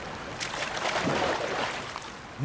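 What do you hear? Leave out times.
Shallow mountain stream rushing over rocks.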